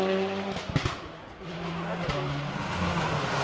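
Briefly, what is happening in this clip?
Rally car engines revving hard as cars come through a hairpin. The pitch climbs in steps with each upshift, drops back and climbs again several times.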